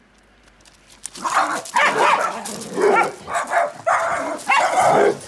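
Guard dogs barking repeatedly, breaking out about one and a half seconds in, in rapid, overlapping barks.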